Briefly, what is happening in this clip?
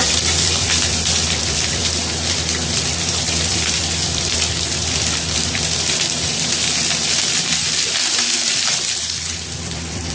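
Onion pieces sizzling in hot oil in a steel kadai, stirred with a metal spatula that scrapes and knocks against the pan.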